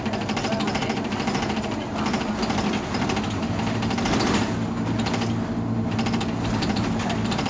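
Diesel engine of a stationary Mercedes-Benz Citaro G articulated city bus idling, a steady low hum with a fast, even clatter.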